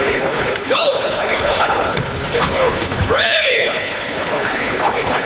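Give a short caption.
Men shouting short calls across a large hall, over thuds and scuffs of kicks and footwork from a sparring bout on foam mats.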